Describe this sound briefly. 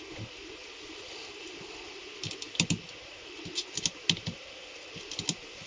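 Irregular light clicks and taps of small metal parts being handled: a Leupold QR scope base and its screws being fitted onto a Tikka T3x rifle's receiver, in scattered clusters with short pauses.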